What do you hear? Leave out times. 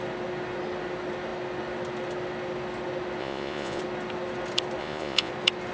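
Steady cabin hum inside an Airbus A321neo on the ground before take-off: a rush of ventilation air with one steady mid-pitched tone underneath.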